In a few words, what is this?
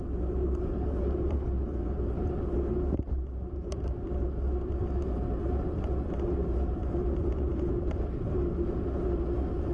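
road noise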